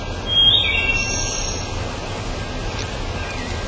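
A bird singing a short phrase of a few clear whistled notes, one of them rising, about half a second in and lasting about a second, over a steady low outdoor rumble.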